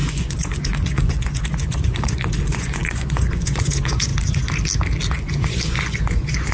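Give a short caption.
A cat licking and smacking at a treat in a foil pouch held to its mouth: a faint, steady run of quick small wet clicks from its tongue.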